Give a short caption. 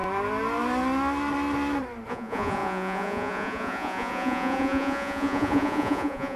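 Honda Civic Type R EP3's K20 four-cylinder engine pulling hard through the gears.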